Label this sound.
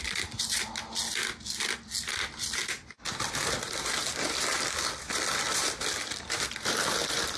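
aluminium foil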